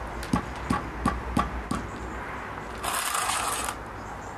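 Hammer tapping a freshly laid concrete block down into its mortar bed to bring it level: five short, sharp knocks in the first second and a half, about three a second. About three seconds in comes a scrape lasting almost a second.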